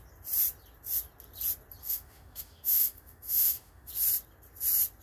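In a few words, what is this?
broom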